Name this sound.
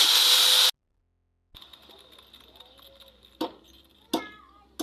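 angle grinder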